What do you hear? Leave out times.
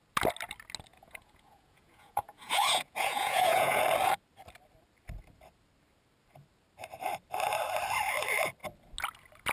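Lake water splashing and gurgling against a GoPro's waterproof housing as it is pulled through the water on a fishing line. Several bursts of sloshing with sharp knocks come as it breaks the surface.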